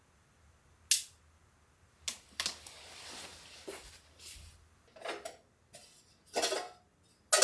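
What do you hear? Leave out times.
Small metal tin boxes being handled: lids clinking and clattering as the tins are opened, closed, stacked and set down.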